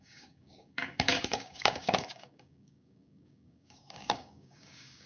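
Small plastic eyeshadow compact being handled, with sharp clicks and clinks of small hard objects on a tabletop: a rattling cluster about a second in and one more click later on.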